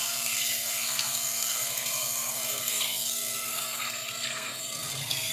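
Electric water pump motor humming steadily while a pressurised jet from a hose sprays onto an air cooler's honeycomb cooling pad.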